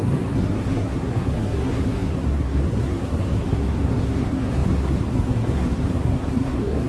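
Motor ship under way on a river: a steady low engine drone mixed with the even rush of water.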